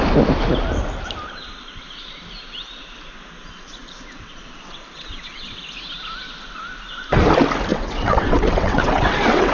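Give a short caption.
River whitewater rushing loudly around a packraft as it runs a rapid.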